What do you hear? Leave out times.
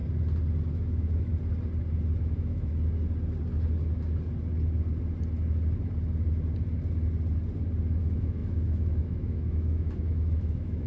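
Steady low rumble inside a class 170 Turbostar diesel multiple unit under way: the underfloor diesel engine and wheels on the track, heard from the passenger saloon.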